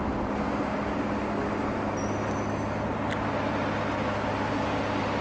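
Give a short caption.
Diesel engine running with a steady hum.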